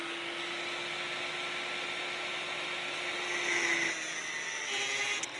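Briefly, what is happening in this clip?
Angle grinder with a cut-off disc cutting through 316 stainless steel rigging wire: a steady motor whine under a hissing grind.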